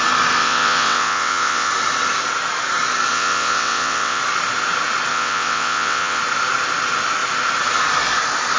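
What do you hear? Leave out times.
Hair dryer running steadily.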